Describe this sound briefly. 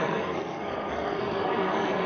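Train rolling along the track: a steady, loud rumble and clatter of wheels on rail.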